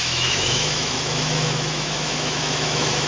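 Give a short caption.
Coolant trickling into a radiator filler with small clicks.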